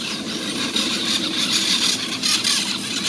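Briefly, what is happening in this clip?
Outdoor nature ambience among trees.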